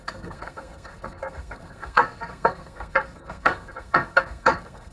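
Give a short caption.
Screwdriver and screws clicking and tapping against the plastic casing of a Tacx Flux smart trainer as its long cover screws are undone: irregular sharp clicks and small knocks.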